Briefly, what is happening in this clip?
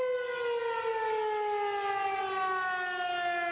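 Rotating outdoor tornado warning siren sounding a wail: one strong tone sliding slowly down.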